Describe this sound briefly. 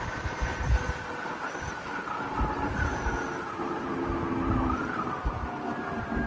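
Electric motorcycle on the move: the motor's whine sits at a few steady pitches that drift slightly with speed, under gusty wind noise on the microphone.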